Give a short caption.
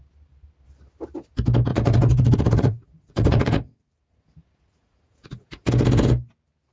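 Stiff brush scrubbed rapidly across the teeth of a small steel gear from the breast drill, making a fast rattling rasp. It comes in three bursts.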